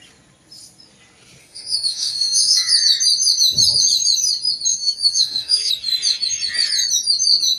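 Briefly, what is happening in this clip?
Small birds chirping.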